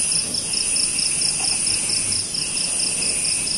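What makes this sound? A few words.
cricket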